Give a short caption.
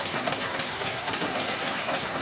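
Flexo printing and die-cutting machine for paper-cup blanks running: a steady, fast, even mechanical clatter from the punching press and rollers.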